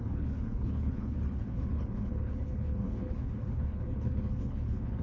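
Passenger train running, heard from inside a carriage: a steady low rumble, with a faint steady whine joining about one and a half seconds in.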